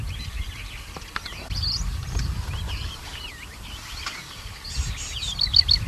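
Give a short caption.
Several wild birds chirping and calling in short high notes.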